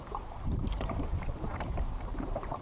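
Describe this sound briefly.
Sounds aboard a bass boat: a steady wash of water against the hull, with scattered clicks and knocks on the deck.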